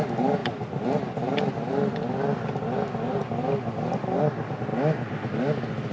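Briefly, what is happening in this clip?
An engine running steadily.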